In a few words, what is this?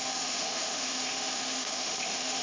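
can opener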